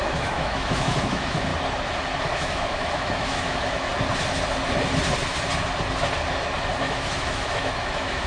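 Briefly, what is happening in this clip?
ČD Bd264 coach on worn Görlitz V bogies running over uneven jointed track: a loud, steady rattling ride with wheels clacking over rail joints and scattered knocks. The brake rigging bouncing on the bogies makes the ride very noisy, a sign of bogies that have run many kilometres since their last major maintenance.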